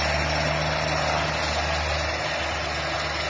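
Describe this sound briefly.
Pratt & Whitney PT6 turboprop engine of a Quest Kodiak spooling up during start.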